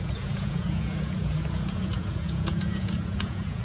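Steady low outdoor rumble with a few faint, sharp clicks scattered through it, the sharpest near the end.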